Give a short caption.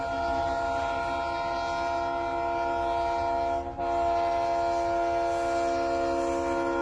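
G8 diesel locomotive sounding its horn.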